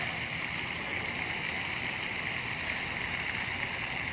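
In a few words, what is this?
ambience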